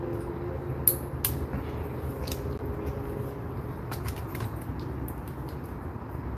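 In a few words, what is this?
handling noise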